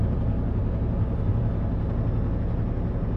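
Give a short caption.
Kenworth W900L semi truck's diesel engine running steadily on the highway, heard from inside the cab as a low, even hum with road noise.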